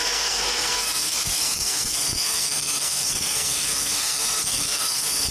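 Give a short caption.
DeWalt angle grinder running with its disc pressed against a stainless-steel railing pipe: a steady motor whine under the hiss of the disc rubbing the steel.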